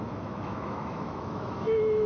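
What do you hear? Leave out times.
Road traffic noise at a roadside, with passing vehicles.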